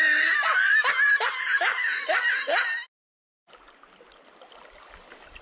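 A man laughing in a quick run of breathy bursts, about two a second, cut off suddenly about three seconds in. After that, only a faint steady rush of river water.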